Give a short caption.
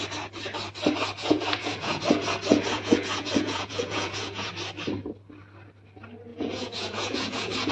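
A folded sheet of 400-grit sandpaper is rubbed by hand in quick back-and-forth strokes over a black car bumper, sanding out scratches and scuffing the surface so body filler will take.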